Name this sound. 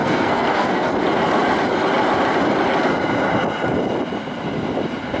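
freight train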